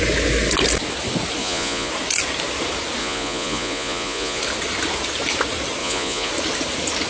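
Shallow stream trickling over rocks, with a sharp click about half a second in and another about two seconds in.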